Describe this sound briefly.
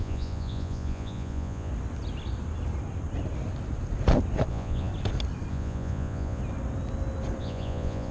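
Small birds chirping here and there over a low steady rumble.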